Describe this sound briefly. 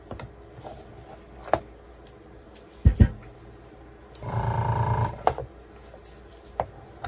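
Handling noises from setting down a paint cup and laying out a palette knife.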